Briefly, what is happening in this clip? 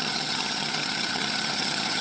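The combustion engine of a 1:6 scale radio-controlled Arado 196 model running at low throttle as the plane taxis.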